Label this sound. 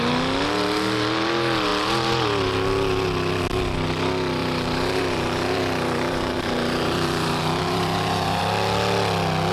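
truck engine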